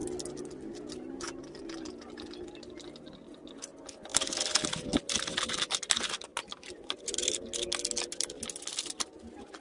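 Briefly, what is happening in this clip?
Stiff brush scrubbing a metal scissor jack in soapy water, scratching and rattling in four bursts of quick strokes with short pauses between.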